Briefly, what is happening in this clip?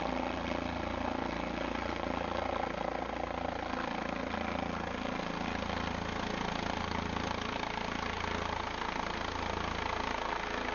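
Bell 407GXi helicopter running close by: the steady noise of its single turboshaft engine and rotor.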